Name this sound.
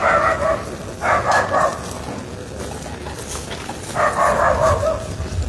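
dog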